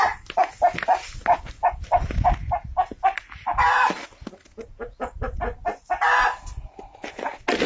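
Brahma chickens clucking: a steady run of short clucks, about four a second, broken by a few longer, louder calls.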